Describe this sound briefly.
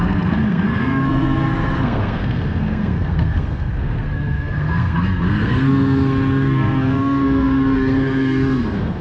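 Snowmobile engine being ridden hard on and off the throttle.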